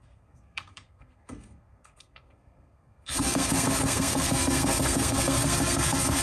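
A few faint clicks of handling. About three seconds in, a drill starts spinning a McCulloch chainsaw engine over: a steady motor whine with a quick, even pulsing as the engine turns over without firing, during a spark check.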